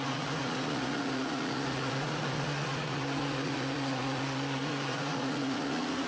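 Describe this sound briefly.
Vintage Hoover Caddy upright vacuum cleaner running as it is pushed back and forth over carpet: a steady motor hum over a broad rush of airflow.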